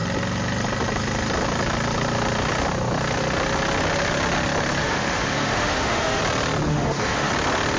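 Chevrolet Opala four-cylinder engine fitted in a forklift, running loud and steady, with a thin steady whine over the engine note.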